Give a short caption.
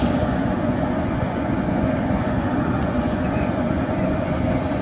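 Outdoor gas burner running under a wok of water at a hard rolling boil, a steady low roar mixed with bubbling, with a few brief hisses.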